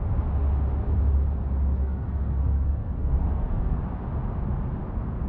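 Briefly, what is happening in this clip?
Steady outdoor background noise of distant road traffic.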